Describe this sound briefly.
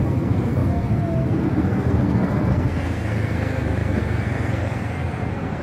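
Street traffic noise with vehicles running past.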